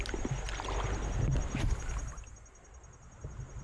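Spinning rod and reel handled during a cast, over a low rumble of wind on the microphone: a few knocks and clicks, the two loudest about a second in. After that it goes much quieter, and a single sharp click comes near the end.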